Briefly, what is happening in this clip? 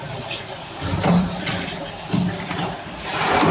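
Metal clanking and knocking: a run of sharp metallic strikes with a ringing tone, thinning out to scattered knocks.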